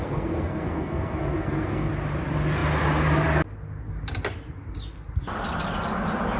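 A steady low mechanical hum, broken for about two seconds by a hand ratchet clicking in short runs as a screw is driven in.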